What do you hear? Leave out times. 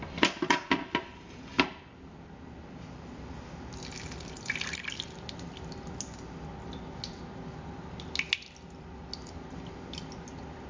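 Pineapple juice poured from a can into a slow cooker's stoneware insert over a ham, splashing and dripping in several pours.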